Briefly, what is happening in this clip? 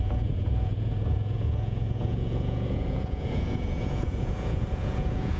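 Suzuki V-Strom 1000's V-twin engine running under way, with a steady rough wind rumble on the bike-mounted microphone.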